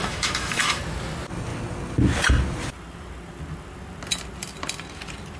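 Kitchen handling sounds: a few light clicks, then two loud knocks close together a little over one and a half seconds in. After that come faint taps as baked cookies are lifted off a metal baking tray onto a wire cooling rack.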